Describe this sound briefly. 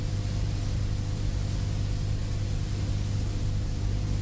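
Steady low electrical hum on the soundtrack.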